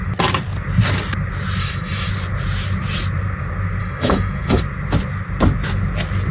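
A metal Blu-ray steelbook case being handled: a sharp click as it is opened, then a soft sliding rustle, then several light taps and clicks as the case and its paper insert are handled.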